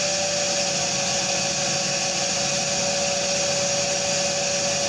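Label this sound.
electric motor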